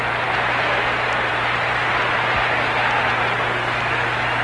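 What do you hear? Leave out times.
Boxing arena crowd noise: a steady din of many voices from the spectators, over a constant low hum from the old recording.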